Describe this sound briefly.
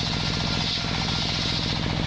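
Large table circular saw ripping sengon wood into battens: a steady low drive hum with a hissing, whining cutting noise that swells each time the blade goes through the board.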